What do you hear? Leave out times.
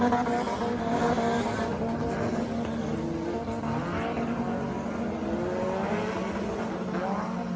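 Several stock car engines racing at once, revving up and falling back again and again, their rising pitches overlapping.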